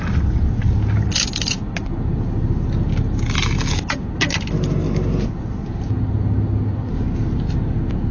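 Steady low rumble of a car idling, heard from inside the cabin, with rustling and crinkling as food and plastic sauce cups are handled, and a sharp click about three and a half seconds in.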